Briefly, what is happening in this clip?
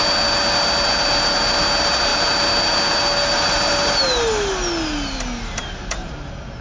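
Upright vacuum cleaner switched on with a click, its motor spinning up within a moment to a steady whine over a loud rush of air.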